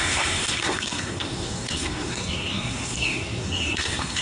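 A small bird chirping several times in short rising-and-falling notes over a faint steady outdoor background. Two sharp clicks, about two seconds apart, are the loudest sounds.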